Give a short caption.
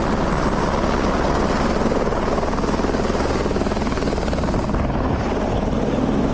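Helicopter hovering low, its rotor and turbine a continuous drone.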